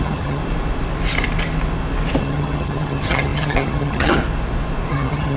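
Tarot deck being shuffled by hand: a handful of separate, short clicks and slaps of card against card, irregularly spaced, over a steady low hum.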